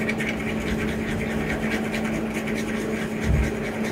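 Wooden stir stick scraping around inside a small plastic cup, stirring white pigment into epoxy resin: faint, quick, uneven scratching strokes over a low steady hum.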